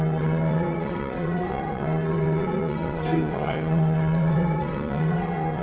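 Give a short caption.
Heavy ring of six church bells, cast by John Taylor & Co in 1925 with a tenor in E-flat, rung full-circle in continuous change ringing. The strokes follow one another in an unbroken, even stream of overlapping bell tones, heard from the ringing chamber below the bells.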